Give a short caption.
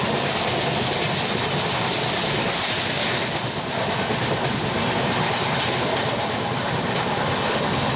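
LHB passenger coach running at speed, heard through its open door: a steady rush and rumble of wheels on rail with clickety-clack over rail joints and the repeated beat of flat wheels.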